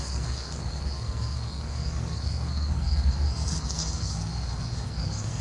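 Crickets chirping in an even rhythm, about three chirps a second, over a higher steady insect hiss. A brief rustle comes about three and a half seconds in.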